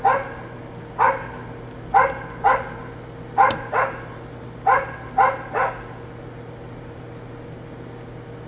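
A dog barking in short, high-pitched yaps, about ten over six seconds, then stopping.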